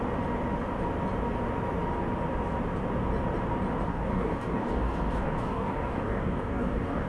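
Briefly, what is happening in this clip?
Sapporo Municipal Subway 8000 series train with Toshiba IGBT-VVVF drive, running steadily between stations on its rubber tyres: an even rumble of the running gear.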